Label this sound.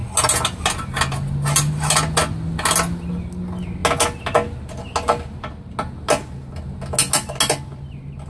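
wrench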